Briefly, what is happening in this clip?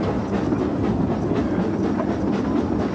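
Quarry Hunslet 0-4-0 tank steam locomotive under way with its train, heard from aboard: a steady rhythmic exhaust beat with steam hiss and wheels clicking along the rails.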